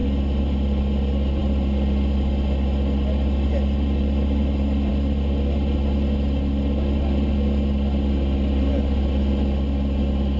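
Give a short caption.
Piston engine and propeller of a single-engine light aircraft running steadily, heard inside the cabin during the approach to landing.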